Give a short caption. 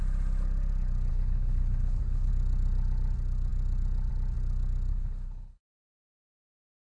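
An engine starts and settles straight into a steady idle, pulling inlet manifold vacuum for a brake servo.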